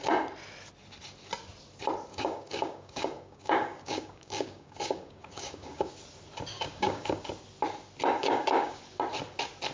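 Chef's knife chopping an onion on a wooden chopping board: runs of sharp knocks, about three to five a second, with short pauses between them.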